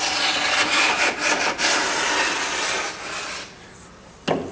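Hand block plane shaving wood off a boat's wooden stem in quick scraping strokes, trimming the plywood bottom planking flush with the stem angle. The strokes die down after about three seconds, and a single sharp knock comes near the end.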